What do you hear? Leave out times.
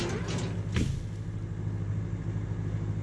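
Chainsaw cutting through a sweet gum trunk.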